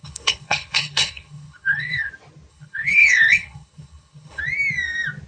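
Indian ringneck parrot giving four quick sharp clicks, then three separate whistled notes, each wavering up and down in pitch.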